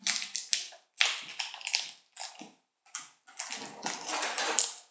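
Crinkly plastic wrapper crackling and rustling in a string of bursts as it is torn open by hand and teeth.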